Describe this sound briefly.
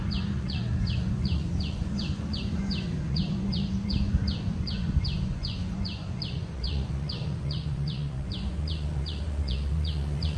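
Outdoor ambience.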